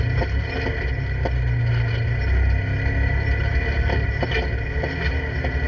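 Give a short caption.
Polaris RZR 1000 side-by-side's parallel-twin engine running at low speed while crawling over rocks, heard from inside the open cab.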